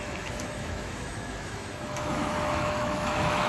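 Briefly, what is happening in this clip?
Canister vacuum cleaner running steadily with a thin whine, its hose and wand worked along the floor.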